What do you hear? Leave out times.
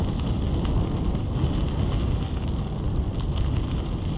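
Wind rushing over a GoPro's microphone on a moving bicycle.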